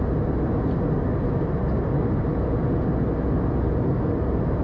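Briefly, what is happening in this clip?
Steady cabin noise inside an Airbus A320 airliner in flight: a constant low rush of airflow and engine noise.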